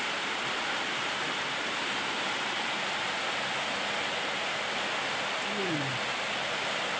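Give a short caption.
Steady, even rushing noise with no rhythm or change.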